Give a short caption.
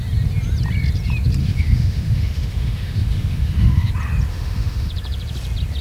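Low, uneven rumble of wind buffeting the microphone, with small birds chirping and giving quick high trills over it.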